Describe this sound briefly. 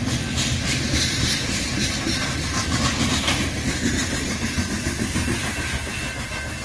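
Freight train of covered hopper cars rolling past: a steady heavy rumble with the wheels clacking over the rails.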